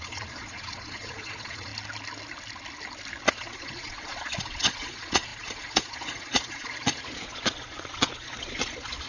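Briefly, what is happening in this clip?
Water trickling.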